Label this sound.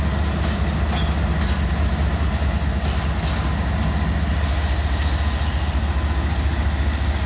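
freight train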